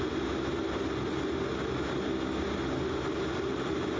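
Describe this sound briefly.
De Havilland Canada Dash 8 Q400's Pratt & Whitney PW150A turboprop engines and propellers running steadily at taxi power, heard inside the cabin as an even drone with a steady hum.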